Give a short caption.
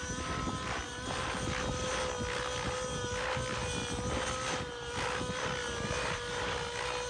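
Nitro-engined Align T-Rex 700XN radio-controlled helicopter flying aerobatics: the glow engine and rotors hold one steady note, which sweeps up and down in pitch several times as the helicopter swoops past.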